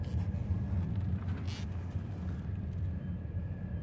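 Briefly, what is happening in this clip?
Steady road and engine rumble of a car being driven, heard from inside the cabin.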